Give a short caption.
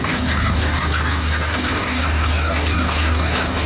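Steel spoon stirring and scraping a wet spice-and-oil paste of turmeric, pepper, chilli powder and garam masala in a small bowl, in irregular small clicks and scrapes.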